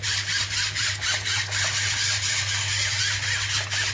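Hand pepper mill grinding white peppercorns: a dry, grating crunch repeated in quick, regular twists.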